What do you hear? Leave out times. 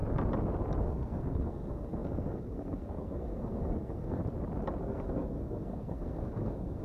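Steady wind buffeting the microphone as a low rumbling noise, with a few faint clicks.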